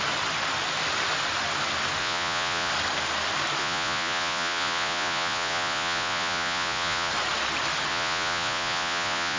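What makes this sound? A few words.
river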